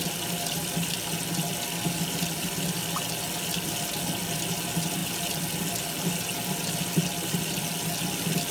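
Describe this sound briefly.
Tap water running in a steady stream and splashing onto wet fabric that is being rubbed back and forth with a sponge.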